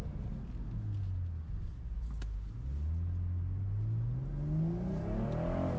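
BMW M440i's turbocharged inline-six through an AC Schnitzer sport exhaust, driven in Sport Plus: a steady engine note, then a single sharp crack, after which the engine pulls hard with its pitch climbing steadily. Near the end the pitch drops abruptly at an upshift and starts climbing again.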